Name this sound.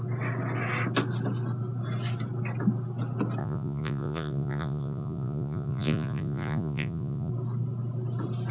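cotton swab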